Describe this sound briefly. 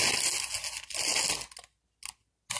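Crunching and crinkling close to the microphone as fried food is handled and eaten: a few faint clicks.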